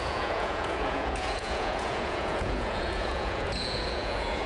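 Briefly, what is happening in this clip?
Echoing sports-hall din of badminton play: many voices talking, rackets hitting shuttlecocks, and brief squeaks of shoes on the court floor.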